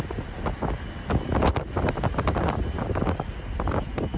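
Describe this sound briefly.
Strong wind buffeting a phone's microphone on the open deck of a moving ferry, in irregular gusts.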